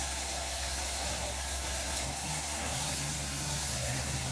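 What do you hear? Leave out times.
Backhoe loader engine running under load as its boom pushes against a tall tree.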